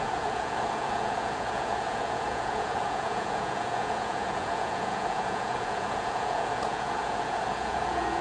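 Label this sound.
GPU fan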